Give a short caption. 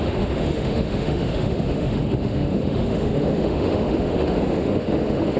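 Steady wind rush over an outside-mounted camera microphone, mixed with the engine and road noise of a supercharged 2004 Mini Cooper S lapping a track at speed.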